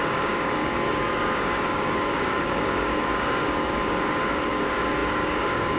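Fiberglass cleaning pen scrubbing the legs of an EEPROM chip: faint scratchy strokes, about three a second, to clear dirt off the pins. A steady low electrical hum runs underneath.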